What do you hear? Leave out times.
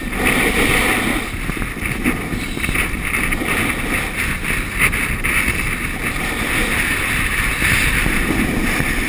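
Snowboard sliding and carving over packed snow: a steady scraping hiss that swells and eases with the turns, with wind rushing over the camera's microphone.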